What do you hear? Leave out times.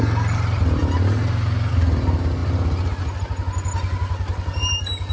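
Four-wheeler (ATV) engine running as the quad rides down a dirt trail.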